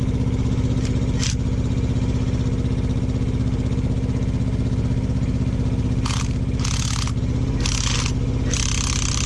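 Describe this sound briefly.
Semi-truck's diesel engine idling steadily.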